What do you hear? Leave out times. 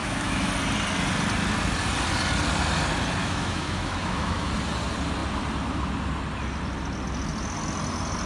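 Road traffic.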